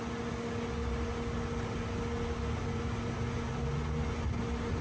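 Gas pump dispensing fuel: a steady electric hum from the running dispenser over an uneven low rumble.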